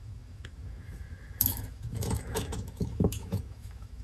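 Metal costume-jewelry brooches clicking and clinking faintly against each other as they are handled in a pile, a run of light clicks starting about one and a half seconds in.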